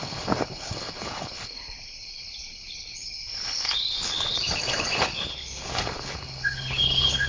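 Forest ambience: insects chirping with short high calls, and footsteps on the forest floor. A low steady hum comes in near the end.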